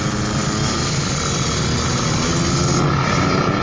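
Two-stroke Kawasaki Ninja drag bike engine running at steady, held revs at the start line, the pitch barely changing, ready for the launch.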